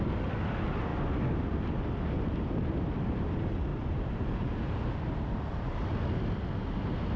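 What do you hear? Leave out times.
Steady wind rumble on the microphone, with road noise, from riding along a road.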